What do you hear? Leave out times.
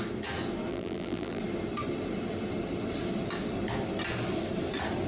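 Metal wok spatula and ladle clanking and scraping against a wok as rice vermicelli is stir-fried, in many quick irregular strikes, over the steady rush of the lit gas wok burner.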